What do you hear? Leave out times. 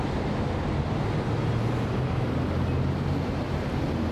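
Steady city street noise: a constant traffic roar with a low hum underneath.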